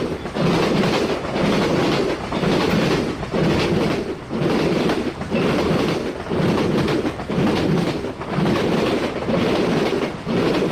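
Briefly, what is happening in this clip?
JR Freight DF200 diesel-electric locomotive approaching with its diesel engines running and growing louder.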